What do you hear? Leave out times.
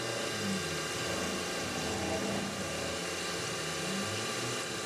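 CNC milling machine spindle running steadily while the cutter takes a light 0.05 mm finishing pass around an aluminium knob blank, with flood coolant spraying over the cut.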